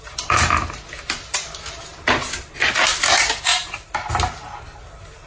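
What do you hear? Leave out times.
Irregular clicks and knocks of a plastic ladle against a plastic mixing bowl and aluminium foil trays as liquid custard is ladled into the trays.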